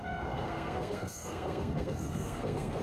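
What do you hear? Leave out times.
Japanese level-crossing warning bell ringing in its regular repeating pattern, over the rumble and rail-joint clatter of trains.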